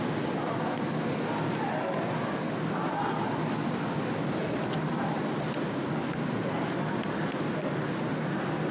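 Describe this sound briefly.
Steady low rumble of a large indoor arena.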